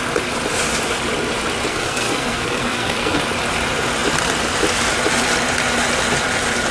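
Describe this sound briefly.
Camcorder handling noise over steady hiss and hum.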